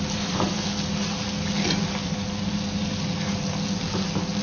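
Raw chicken pieces sizzling in hot masala in a nonstick pot as a spatula stirs and turns them, with a few soft spatula scrapes. A steady low hum runs underneath.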